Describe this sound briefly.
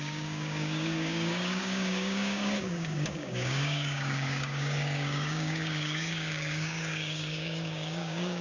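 Lifted Jeep Cherokee XJ race jeep's engine revving as it powers through a slalom, its pitch climbing and dropping again and again with each turn.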